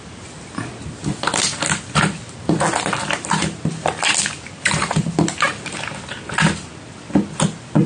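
Soft slime being squeezed and kneaded by hand: irregular squishing with sharp crackles and pops, starting about half a second in.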